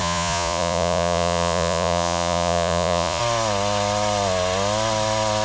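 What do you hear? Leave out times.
Chainsaw cutting into the trunk of a big tree, its engine speed rising and falling over and over as it bogs down under load in the cut and picks up again.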